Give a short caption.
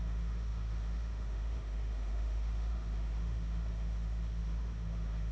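Doosan DX140W wheeled excavator's diesel engine running steadily at low revs, a constant low hum.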